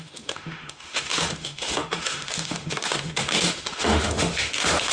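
Hands rummaging through a cardboard box of differential rebuild kit parts: plastic bags crinkling, cardboard rustling and small metal parts clicking against each other in irregular bursts, with a dull thump about four seconds in.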